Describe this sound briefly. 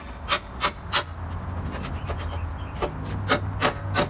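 Hammer blows on a steel truck frame, knocking off leftover skip welds.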